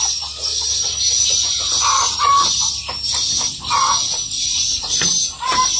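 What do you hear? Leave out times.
Dense, continuous high twittering of swiftlet calls.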